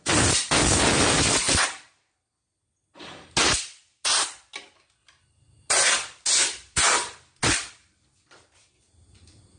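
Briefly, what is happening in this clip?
Compressed-air blow gun on a coiled hose fired in short, sharp blasts, about twenty in all.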